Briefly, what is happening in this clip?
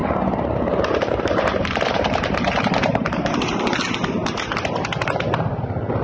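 Low-flying military helicopters passing, a steady beating rotor and engine noise.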